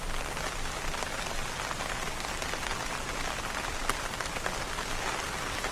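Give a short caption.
Heavy rain falling steadily: a dense, even hiss full of small drop ticks.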